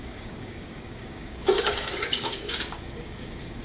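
A short run of clinks, clicks and scrapes from food cans and a plastic container being handled on a kitchen counter, starting about halfway through after a quiet stretch, with more clicks at the very end.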